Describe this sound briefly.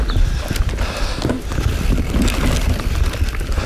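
Mountain bike riding fast down a dirt forest trail: wind buffeting the camera microphone with a low rumble, tyres on the dirt, and the bike rattling over bumps with frequent clicks and knocks.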